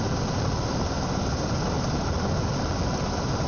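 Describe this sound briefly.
Steady aircraft engine and airflow noise heard from on board.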